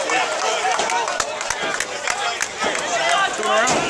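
Five sharp claps in an even rhythm, about three a second, starting about one and a half seconds in, with people talking in the background.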